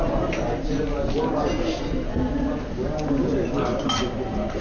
St. Gallen (CH), radisson hotel, breakfast buffet
recorded june 16, 2008. - project: "hasenbrot - a private sound diary"